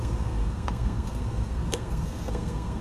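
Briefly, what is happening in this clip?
Small clicks and handling noises as a fuel rail with its injectors is fitted onto an engine by gloved hands: a few faint ticks.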